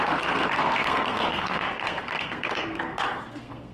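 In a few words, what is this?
applause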